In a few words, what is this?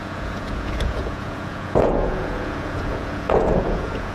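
bang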